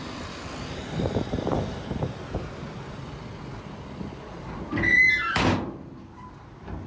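Heavy construction machinery at work, with a run of dull knocks, then a short metallic squeal ending in a loud clang about four and a half seconds in.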